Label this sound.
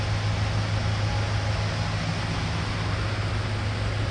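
van engine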